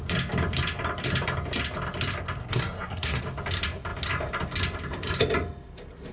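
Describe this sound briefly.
Ratchet chain binder being cranked to slacken a tie-down chain.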